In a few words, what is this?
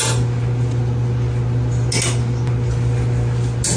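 clothes hanger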